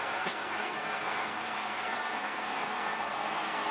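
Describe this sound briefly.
Class 45 'Peak' diesel-electric locomotive's Sulzer twin-bank engine running steadily with a constant hum as it passes close by hauling coaches.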